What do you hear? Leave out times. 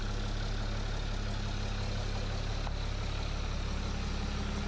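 Ram pickup's 6.7 Cummins diesel engine running at low speed as the truck is driven slowly into position.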